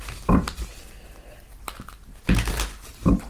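A Herbal Tarot deck shuffled by hand: cards dropped from one hand into the other in about five quick, irregularly spaced rustling bursts.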